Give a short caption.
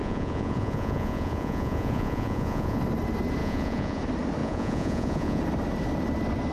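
MH-60 Seahawk helicopter running on deck: steady loud rotor and turbine noise with a constant high whine.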